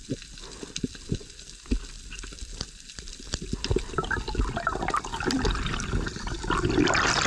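Muffled underwater sound heard through an action camera's housing while diving: scattered sharp clicks over a low rumble of water. A louder rush of water builds in the second half and cuts off abruptly near the end.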